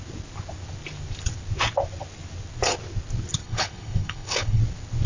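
Hands kneading and squeezing crumbly rice-flour dough in a steel bowl: faint, irregular squishing with scattered small clicks and soft thuds.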